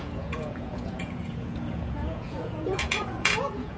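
Spoon and fork clinking and scraping on a china plate, a few sharp clinks spread out with the loudest about three and a half seconds in, over faint background voices.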